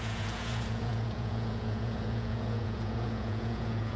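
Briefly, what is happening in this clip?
Tractor pulling an Oxbow pea picker through the vines, engine and picking machinery running steadily with a constant low drone.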